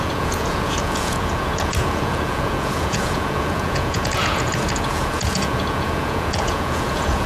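A handful of sharp computer mouse clicks, scattered irregularly, over a steady background hum.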